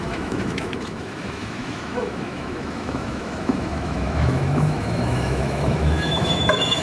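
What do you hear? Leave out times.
Toden 7000-series tram's nose-suspended traction motors humming as it pulls away.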